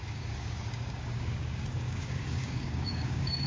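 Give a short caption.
Road traffic.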